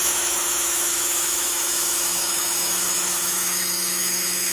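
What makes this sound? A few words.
pressure washer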